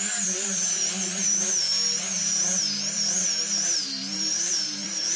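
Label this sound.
power sander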